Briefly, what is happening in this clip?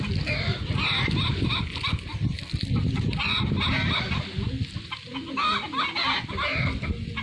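Farmyard chickens clucking in short repeated calls, with a rooster crowing at times, over a low rumbling noise.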